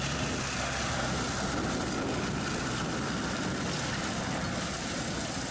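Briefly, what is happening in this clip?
Kubota L5018 tractor's diesel engine running steadily under load while driving a rear-mounted straw slasher that cuts through dry rice stubble.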